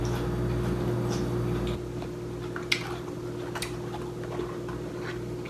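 A few faint, scattered clicks from eating with a fork, the loudest about three seconds in, over a steady low hum that drops a little about two seconds in.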